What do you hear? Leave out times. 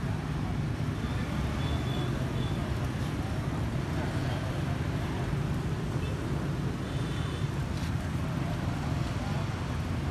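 Steady low rumble of street traffic, with people talking faintly in the background.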